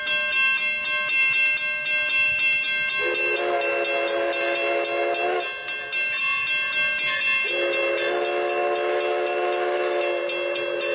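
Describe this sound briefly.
Steam whistle of Everett Railroad's Alco-built locomotive No. 11 blowing the grade-crossing signal, long, long, short, long, the last blast wavering in pitch, over a bell ringing steadily. After the last blast the train passes close by with a heavy rumble and rattle of the coaches.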